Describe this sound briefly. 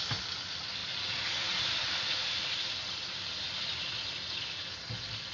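Breaded chicken pieces deep-frying in a wok of hot oil.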